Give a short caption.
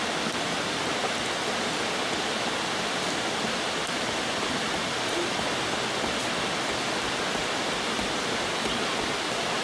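Steady rushing hiss of outdoor background noise.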